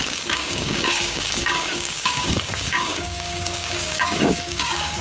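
Scallion, ginger and onion sizzling in hot oil while being stir-fried to release their fragrance, with frequent sharp clicks and scrapes of stirring against the pan.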